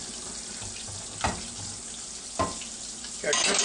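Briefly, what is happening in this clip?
Kitchen tap running steadily, filling water to top up a water-bath canner.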